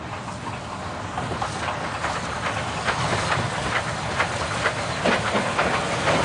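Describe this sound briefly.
Steam-hauled trains passing. First a steam locomotive and its coaches approach and run by with wheel clatter, growing louder.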